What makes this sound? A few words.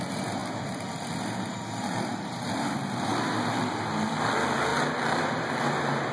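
monster truck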